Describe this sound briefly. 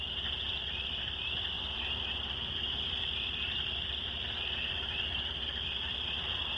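A dense chorus of many frogs calling at once: a continuous mass of rapid, high-pitched repeated notes that never lets up, with a faint low hum underneath.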